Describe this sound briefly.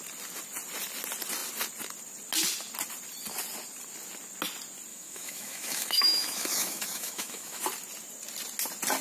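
Hatchet chopping dry branches for firewood: a dozen or so irregular sharp knocks.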